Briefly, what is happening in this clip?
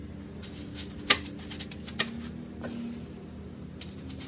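Wet coarse salt and egg-white paste being spread and pressed onto a metal baking sheet: soft scraping and crunching, with a few sharp clicks against the tray.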